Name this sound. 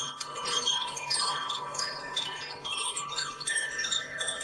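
wind chime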